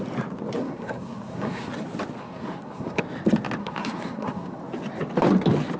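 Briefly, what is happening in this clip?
Plastic interior door trim panel of a 1999 Toyota Sienna being worked onto the door by hand: scattered knocks, clicks and rubbing as it is hooked over the top of the door and pressed into place.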